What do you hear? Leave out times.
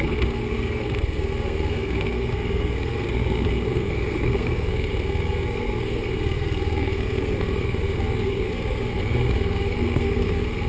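A 1974 Cessna 172's four-cylinder Lycoming engine and propeller running steadily in flight, heard as a constant drone inside the cabin.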